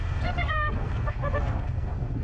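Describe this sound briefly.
Wind buffeting a head-mounted action camera's microphone at a gallop, a steady loud rumble, with the horse's galloping hoofbeats underneath.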